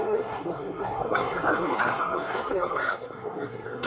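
Several people talking at once, their voices overlapping in a steady babble of conversation.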